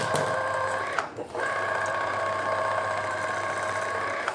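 Electric citrus juicer's motor running with a steady whine as lemons are pressed on it. It stops for a moment about a second in, then runs again until just before the end.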